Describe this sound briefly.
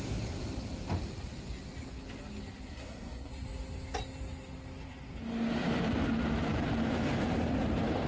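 Suburban train running on the rails: a low rumble with a steady hum.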